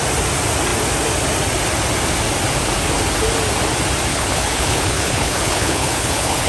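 A small waterfall and the stream below it: a steady, even rush of falling and running water.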